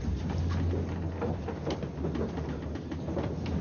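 Footsteps and scattered knocks of a group moving through a stage set, over a steady low hum.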